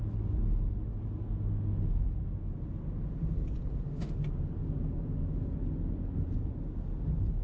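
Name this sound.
car engine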